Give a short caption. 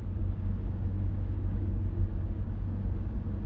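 Steady low rumble of a car on the move, road and engine noise heard inside the cabin.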